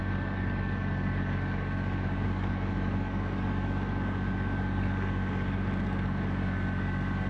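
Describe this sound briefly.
New Holland compact tractor engine running steadily while towing a sawmill.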